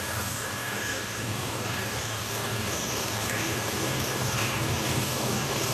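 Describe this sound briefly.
Rainwater pouring from an inlet pipe into an underground concrete sump tank: a steady rush of falling water with a low rumble.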